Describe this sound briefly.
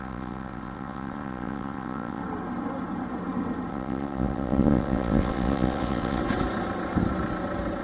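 Level crossing warning alarm sounding steadily while the barriers are down, over cars idling at the barrier.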